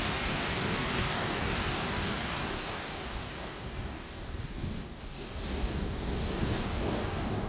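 Surf breaking and washing up a pebble beach, swelling near the start and again near the end, with wind buffeting the microphone.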